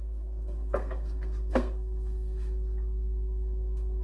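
Metal tongs and a spatula knocking against a disposable aluminium foil roasting pan while a baked chicken is lifted out: three sharp clicks in the first two seconds, the last the loudest, over a steady low hum.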